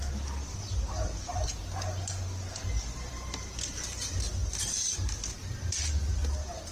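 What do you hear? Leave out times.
Light scraping and small clicks from a pen marking a thin strip of drink-can aluminium.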